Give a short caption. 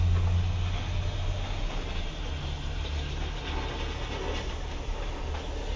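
Gas torch burning with a steady hissing roar over a low hum, the heat source for a new starter ring gear.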